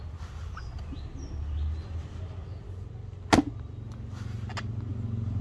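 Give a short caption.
Plumb axe biting into a wooden stump.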